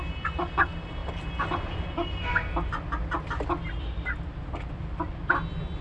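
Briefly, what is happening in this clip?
Domestic hens clucking close by, with many short sharp taps and a few higher drawn-out calls among them, over a steady low rumble.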